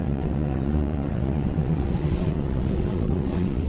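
Steady low mechanical rumble with a constant hum, unbroken throughout.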